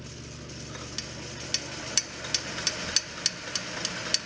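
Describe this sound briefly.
Small metal lathe starting up.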